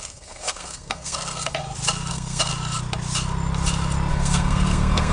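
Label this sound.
broom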